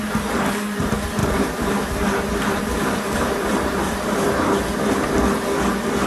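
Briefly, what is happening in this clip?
Stick blender running steadily in thick hot-process soap batter, stirring down the volcanoing batter to speed up the cook.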